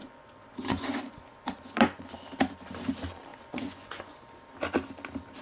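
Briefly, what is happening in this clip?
An X-Acto knife cutting into a cardboard shipping box, with irregular scrapes, clicks and taps as the box is turned and handled.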